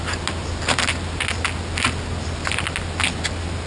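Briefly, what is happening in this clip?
Jays pecking at peanuts in the shell on a metal feeder tray: irregular sharp clicks and taps of bill and feet on shells and tray, some single and some in quick runs.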